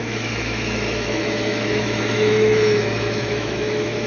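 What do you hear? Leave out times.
Upright vacuum cleaner running steadily while pushed back and forth over carpet, a constant motor hum with a low drone.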